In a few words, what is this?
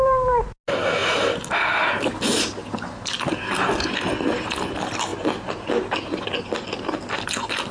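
cat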